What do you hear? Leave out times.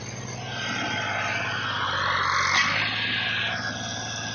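Small tractor's engine running steadily under load, pulling another tractor and its loaded sugarcane trolley on a chain.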